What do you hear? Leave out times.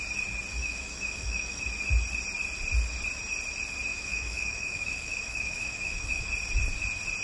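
Crickets chirring steadily in the background, with a few scattered low, dull thumps.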